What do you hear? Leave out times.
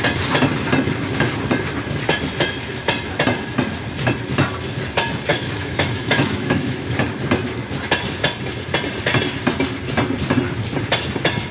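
Freight train wagons rolling past, their steel wheels clacking over the rail joints in a steady, rapid run of clicks over a low rumble.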